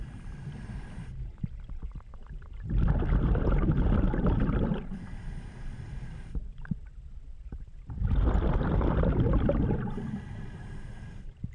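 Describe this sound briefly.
Scuba diver breathing through a regulator, heard underwater from a head-mounted camera. Each breath gives a short high hiss on the inhale.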